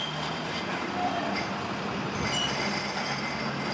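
Metrolink M5000 light-rail tram moving away along street track, its wheels squealing on the rails in thin high tones, briefly at the start and again more strongly over the last couple of seconds.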